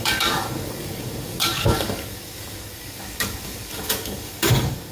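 Metal spoon clinking and knocking against an aluminium wok while stirring fish in sauce, about six sharp strikes, with a heavier thud near the end.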